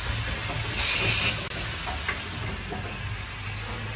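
Automatic plastic water tap assembly machine running, with a steady low hum. A bright hiss swells about a second in and cuts off sharply at about a second and a half, and a light click follows a little later.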